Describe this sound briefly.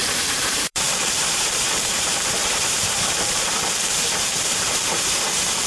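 Waterfall water falling down a rock face and splashing onto the rocks below: a steady, hissing rush of spray.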